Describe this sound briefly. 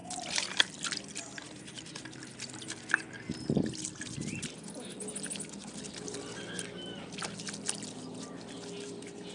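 Rusty motorcycle engine parts being washed by hand in a tub of soapy water: scrubbing, splashing and dripping water with small knocks of metal on metal.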